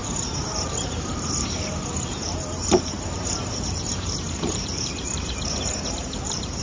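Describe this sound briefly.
Insects chirping steadily in a rapid, even pulsing.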